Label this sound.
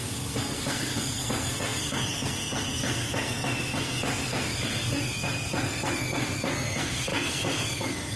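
flywheel generator rig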